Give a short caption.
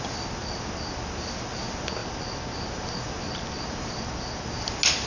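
A cricket chirping faintly at an even rate over a low hiss, broken by a few sharp taps.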